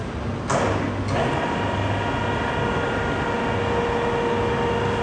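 Electric overhead crane hoist lifting a load: a clunk under a second in, then the hoist motor starts and runs with a steady whine of several even tones.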